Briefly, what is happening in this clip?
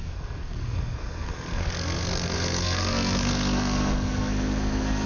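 Yamaha Rhino side-by-side's engine running while driving on a gravel road, heard from the driver's seat, its pitch rising and falling with the throttle. Stretches of rushing tyre and road noise come and go.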